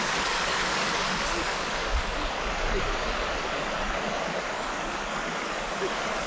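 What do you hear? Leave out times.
A steady, even rushing hiss of water-like noise.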